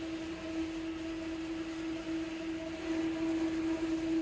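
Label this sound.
electric fan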